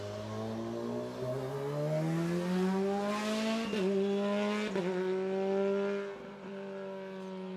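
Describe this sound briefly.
A racing car's engine accelerating hard.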